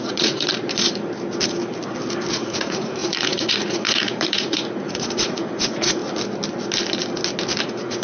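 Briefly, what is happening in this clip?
A large kitchen knife shaving kernels off a fresh corn cob, a quick run of crisp cutting strokes repeated many times, with kernels dropping onto a plastic plate.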